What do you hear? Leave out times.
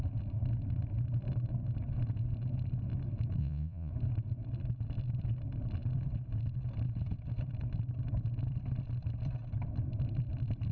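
Mountain bike descending a dirt forest trail, heard from a handlebar-mounted camera: a loud, steady rumble of wind and tyres with a constant rattle of small knocks over the bumps.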